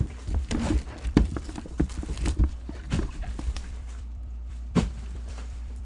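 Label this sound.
handling noise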